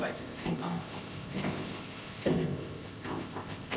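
Indistinct voices talking in a room, with a few soft knocks and bumps.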